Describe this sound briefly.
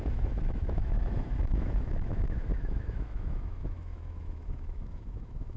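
Wind rushing and buffeting over a helmet-mounted camera on a moving motorcycle, with the bike's engine running underneath.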